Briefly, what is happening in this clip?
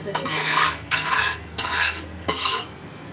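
Boiled dal being poured and scraped by hand out of a steel bowl into a steel pot of hot fried meat masala, with about five wet, hissing pours and scrapes.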